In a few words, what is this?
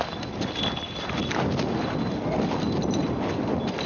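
footsteps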